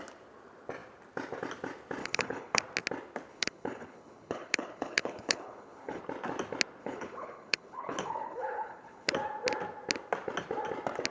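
Paintball markers firing: a string of sharp pops, with about a dozen loud, crisp shots spaced half a second to a second apart among many softer pops.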